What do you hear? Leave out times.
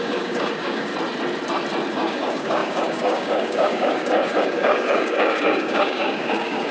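Model trains running on the layout's track: a steady rolling rumble with wheels clicking over the rail joints.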